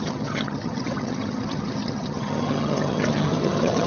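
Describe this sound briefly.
Outboard motor of a Sibir 460 motorboat running under power.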